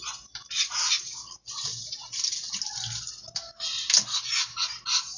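Muscovy duck dabbling in a plastic basin of water, making irregular splashes and drips as it dips and shakes its head.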